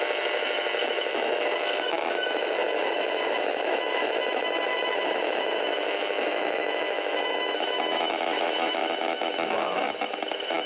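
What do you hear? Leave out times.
Gigahertz Solutions HF35C RF meter's built-in loudspeaker playing the radio-frequency signal it picks up as sound.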